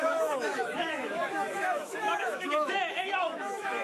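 Several men's voices talking and calling out over one another in a crowd reacting, with no clear lone speaker.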